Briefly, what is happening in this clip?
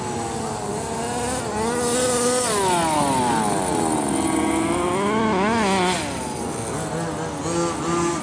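Small two-stroke petrol engine of a 1/5-scale HPI Baja RC truck revving up and down as it is driven, the pitch dropping and climbing repeatedly.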